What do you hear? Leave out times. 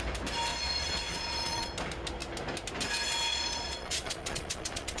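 Freight cars rolling past at low speed, their wheels clicking steadily over the rail joints with a low rumble.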